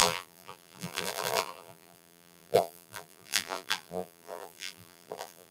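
A comb drawn through a mannequin head's hair in short, soft strokes, a dozen or so scattered brushing sounds, over a faint steady hum.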